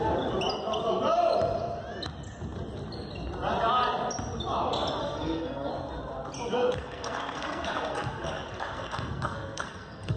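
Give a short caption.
Basketball being dribbled on a hardwood gym floor during play, the bounces echoing in a large gym, with indistinct voices of players and spectators.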